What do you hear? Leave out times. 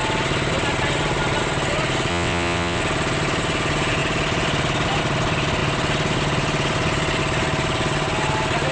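Motor boat's engine running steadily while under way: a constant drone with no change in speed or pitch.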